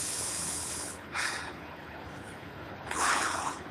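A man breathing audibly to calm himself: a long hiss of breath, then two short breaths, about one and a half seconds in and near the end.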